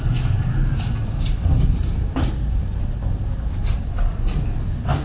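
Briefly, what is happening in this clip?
A motor vehicle's engine running close by as a steady low rumble, with irregular sharp clicks and knocks and a faint steady high whine over it.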